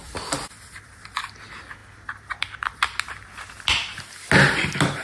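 Small clicks and rustle of hands handling a plastic Octopus Home Mini and pushing its charging cable's plug into the socket, with a sharper click about three and a half seconds in and a few louder knocks just after.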